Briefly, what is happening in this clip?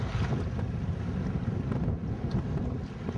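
Steady wind buffeting the microphone on a small rowing dory out on choppy water, with waves washing against the boat underneath.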